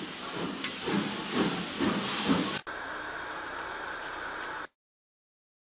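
Model railway train running past on the track, a rumble that pulses about twice a second. After a cut about two and a half seconds in it gives way to a steady hiss, and the sound drops out to silence about four and a half seconds in.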